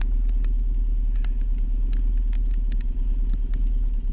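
Motorcycle engine idling steadily under heavy wind rumble on the microphone, with scattered sharp clicks close by.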